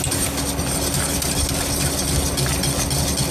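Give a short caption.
Wire whisk stirring cornmeal into hot liquid in a stainless steel pot, its wires ticking against the pot in quick, irregular strokes, over a steady low hum.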